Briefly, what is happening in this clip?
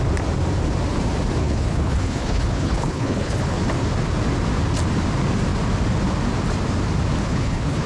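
A mountain stream rushing steadily.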